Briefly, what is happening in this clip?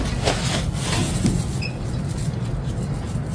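Allen key turning the small retaining screw that holds a brake rotor to the hub, giving faint scattered metal clicks and clinks over a low steady hum.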